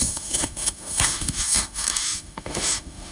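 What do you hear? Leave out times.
Fingers handling the paper and cardboard hang tags of a plush toy keychain.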